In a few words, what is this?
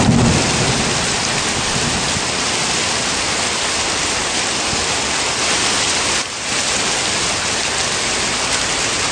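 thunderstorm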